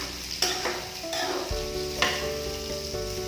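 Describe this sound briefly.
Cubed pumpkin sizzling as it goes into hot oil in a kadai, stirred with a metal spatula.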